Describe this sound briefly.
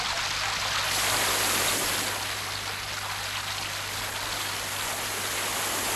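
Ocean surf: waves breaking and washing up the sand.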